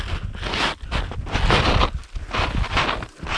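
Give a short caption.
Irregular crunching and scuffing of snow as a skier shifts about on a steep slope of deep snow.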